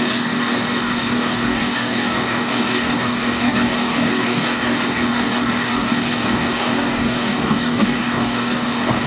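Steady hum and rushing noise of the blower fan drawing air through the silane abatement test chamber, with a few short knocks in the last few seconds.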